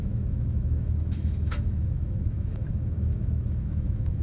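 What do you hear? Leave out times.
Steady low rumble of engine and road noise heard from inside a moving vehicle as it drives along.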